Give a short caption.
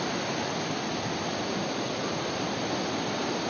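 Whitewater of a snowmelt-fed gorge river rushing and cascading over rocks.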